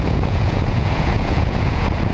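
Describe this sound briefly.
Steady wind rush and road noise of a motorcycle cruising at highway speed, with wind buffeting the bike-mounted camera's microphone.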